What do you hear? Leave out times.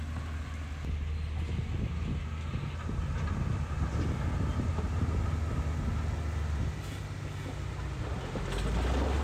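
Heavy diesel earthmoving machinery running under load, with a continuous rattling clatter over the engine.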